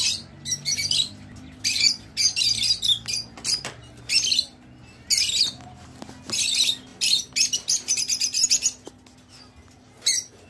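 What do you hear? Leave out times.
Rosy-faced lovebirds chattering: several birds giving shrill squawks and chirps in rapid, irregular bursts with short pauses between.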